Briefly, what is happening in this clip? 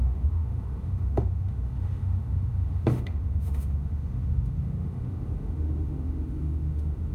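Scattered light clicks and knocks of small plastic mixing cups, stir sticks and brushes being handled and set down on a work table.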